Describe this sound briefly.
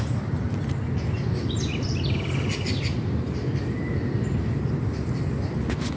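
Outdoor ambience: a steady low rumble on the microphone.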